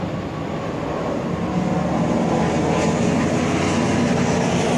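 Low, steady rumble of a passing engine, growing louder from about one and a half seconds in.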